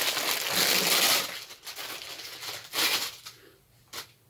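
Clear plastic packaging bag crinkling as it is pulled open and a folded garment drawn out, loudest in the first second and a half, with another rustle about three seconds in and a short tap near the end.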